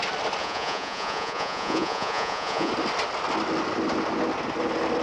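Hailstorm: hail and rain falling in a steady, loud hiss, with a few sharper hits now and then.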